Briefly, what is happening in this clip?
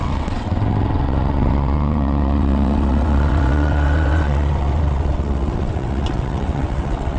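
2020 Honda Monkey's small 125 cc single-cylinder engine pulling away and accelerating.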